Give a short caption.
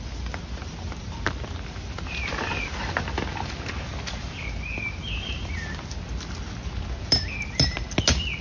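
Birds chirping at intervals outdoors.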